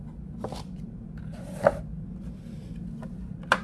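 Plastic model-kit parts being handled and moved about on a tabletop: three light clicks and knocks, the loudest just before halfway with a short rustle before it, over a steady low hum.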